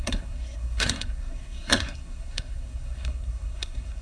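Homemade single-solenoid engine built from a Cox .049 model engine, clicking slowly and unevenly: six separate sharp clicks, the loudest two with a dull thunk, as the solenoid pulls in. Its micro switch is playing up.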